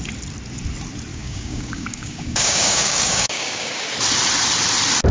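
Rushing water from a rain-swollen stream, then a muddy waterfall pouring over a rock ledge with a louder, hissier spray, in short cuts that change the sound abruptly. Near the end it switches to the road noise of a car driving on a wet road.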